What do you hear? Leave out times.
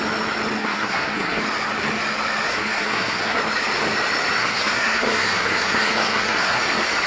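Wind rushing steadily over a small onboard camera on an E-flite Twin Otter RC model plane in flight. The steady hum and whine of its twin electric motors and propellers runs underneath.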